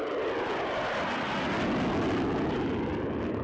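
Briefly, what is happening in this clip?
F-15 fighter jet engines passing low overhead.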